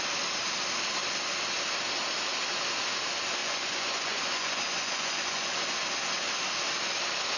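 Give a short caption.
High-velocity pet dryer blowing a strong, steady rush of air into an Old English Sheepdog's long coat, with a faint motor hum underneath.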